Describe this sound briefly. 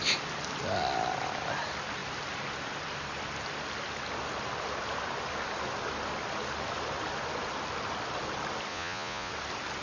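Steady rush of flowing river water.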